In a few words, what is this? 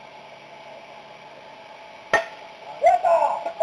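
baseball bat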